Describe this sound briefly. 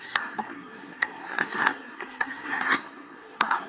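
Handling noise from unpacking a cable and its cardboard box.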